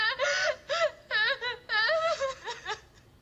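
A young woman sobbing and wailing in short, high, breaking cries that stop about two and a half seconds in.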